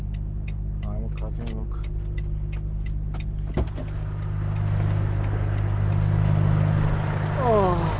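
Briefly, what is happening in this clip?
Truck diesel engine running steadily, heard from inside the cab.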